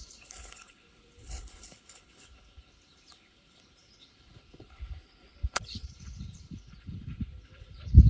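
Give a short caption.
Scattered bird chirps, with low rumbling thumps underneath.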